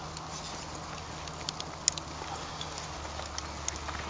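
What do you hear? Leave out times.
A wooden spatula stirring and scraping liquid in a frying pan.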